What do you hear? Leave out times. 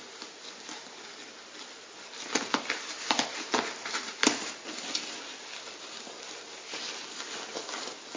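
Webbing straps and buckles on a picnic backpack being worked loose by hand.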